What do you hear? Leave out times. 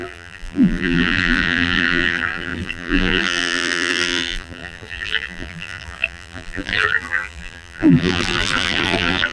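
Scuba diver breathing through a regulator underwater.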